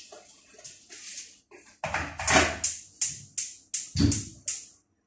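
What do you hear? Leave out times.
Water poured from a kettle into a cooking pot, a steady rush.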